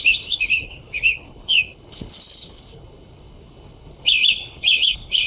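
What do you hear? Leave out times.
Songbirds singing.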